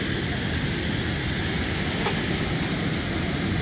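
Steady aircraft engine noise across an airfield, with a faint high whine held throughout.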